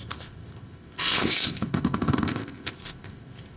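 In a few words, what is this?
spinning top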